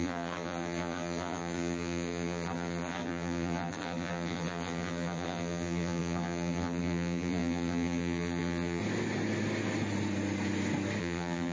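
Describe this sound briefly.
Tata Hitachi hydraulic excavator's diesel engine running steadily under load while it digs.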